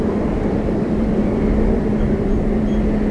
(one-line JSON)
{"title": "workum: bird sanctuary - the city, the country & me: observation platform", "date": "2013-06-25 16:11:00", "description": "wind-blown railing\nthe city, the country & me: june 25, 2013", "latitude": "52.97", "longitude": "5.41", "timezone": "Europe/Amsterdam"}